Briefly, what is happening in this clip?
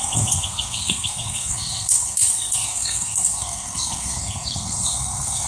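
Outdoor background with scattered short, high bird-like chirps.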